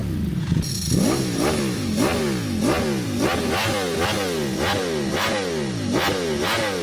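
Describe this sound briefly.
Ducati Streetfighter V4 Lamborghini's V4 engine revved over and over through its exhaust, each blip rising and falling in pitch.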